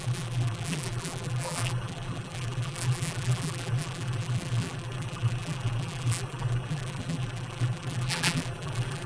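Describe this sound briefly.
Steady low hum throughout.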